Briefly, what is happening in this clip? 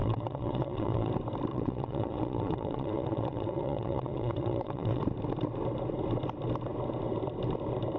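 Suzuki motorcycle's engine running steadily while riding, mixed with the rushing road and wind noise of the moving bike.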